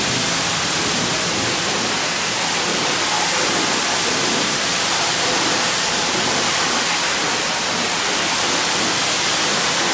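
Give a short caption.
High-pressure wash wand rinsing a semi-trailer's side wall with cold water: a steady, continuous hiss of spray striking the panels and splattering off.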